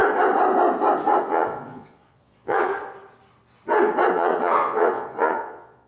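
Dog barking in quick volleys: a run of sharp barks, a single bark a little before the middle, then a second run, and a third starting near the end.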